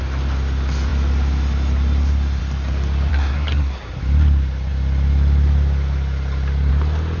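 Jeep Wrangler engine running under throttle at rock-crawling pace. It drops off sharply about three and a half seconds in, then picks up again with a brief surge.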